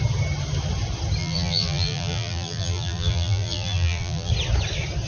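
Mynas chirping and calling faintly, a scatter of short chirps and downward-sliding whistles, over a low steady rumble.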